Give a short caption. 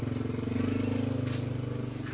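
Small motorcycle engine running at low revs, fading gradually as the bike rides away.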